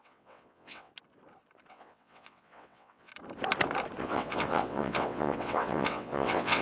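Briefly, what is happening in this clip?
Camera strapped to a running dog's harness, scraping, rattling and jangling against the straps and brushing through undergrowth.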